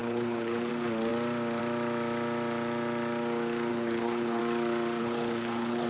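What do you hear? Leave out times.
Homemade remote-controlled rotary lawn mower running steadily with an even, pitched whir.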